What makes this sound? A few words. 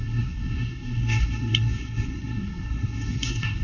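kitten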